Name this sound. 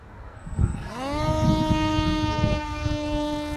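RC plane motor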